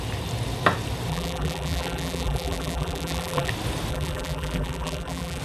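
Water at a rolling boil in a stainless steel saucepan: a steady, faint bubbling hiss, with a couple of faint clicks.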